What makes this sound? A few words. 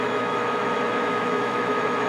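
metal lathe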